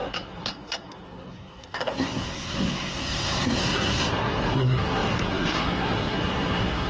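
Four quick, sharp metal-on-metal strikes in about a second: a hammer tapping a new cross joint into the yoke of a truck's propeller shaft to seat its bearing cups. A few fainter knocks follow over a steady hiss.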